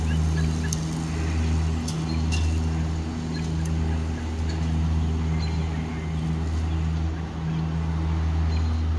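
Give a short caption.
Battery-electric EGO zero-turn riding mower cutting grass.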